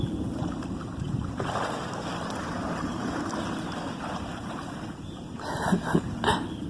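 Outdoor wind noise buffeting the microphone, a steady low rumble. Near the end come two or three short, sharp bursts of noise.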